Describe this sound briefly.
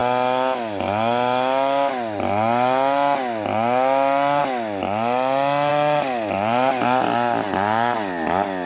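Stihl 070 large two-stroke chainsaw ripping lengthwise through a trembesi log under load.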